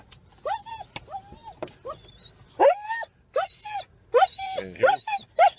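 A German Shepherd whining and yelping in a string of about a dozen short high cries, each rising then falling in pitch, coming faster toward the end. The dog is distressed at realising it has arrived at the vet.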